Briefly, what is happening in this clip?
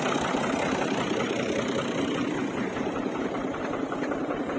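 New Holland Ghazi tractor's diesel engine running steadily at low revs as the tractor creeps up wooden planks onto a wooden river boat.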